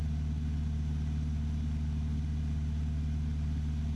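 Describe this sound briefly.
Piper Warrior III's four-cylinder Lycoming O-320 engine and propeller droning steadily, holding constant power with no change in pitch.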